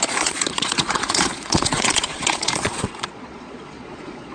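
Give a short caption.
Steady trickle of running water, like a small stream.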